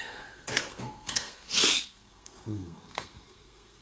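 Handling and movement noise: a few sharp clicks and knocks and a short rushing noise about two seconds in, then a brief low sound near three seconds, as the phone camera is moved.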